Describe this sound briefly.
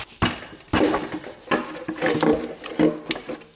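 Mechanical clatter.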